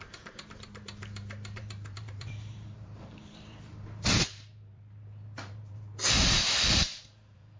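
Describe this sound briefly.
Compressed air blown in hissing blasts through a clogged diesel fuel line: one short blast.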